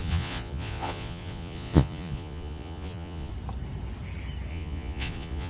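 Low steady outdoor rumble with a few light knocks and clicks of things being handled on a wooden camp table, the sharpest about one and a half seconds in.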